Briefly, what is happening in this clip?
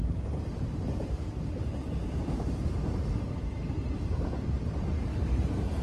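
Freight train of enclosed autorack cars rolling past: a steady, loud rumble of steel wheels on the rails with a run of clicks and clatter from the wheels and couplings.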